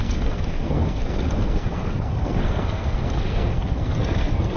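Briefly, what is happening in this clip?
Wind buffeting the microphone of a helmet-mounted action camera on a mountain bike riding down a dirt and gravel trail, with steady tyre noise and scattered knocks and rattles from the bike over bumps.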